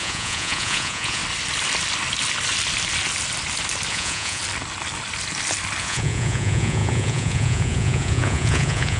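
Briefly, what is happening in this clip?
Fajita fillings sizzling in a hot pan over a campfire.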